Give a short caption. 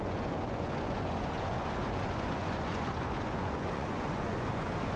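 Steady, loud rush of wind and road noise on a camera mounted outside a moving car.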